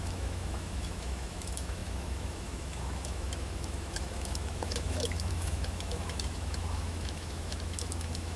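Steady low rumble of wind on the microphone, with scattered faint clicks and ticks.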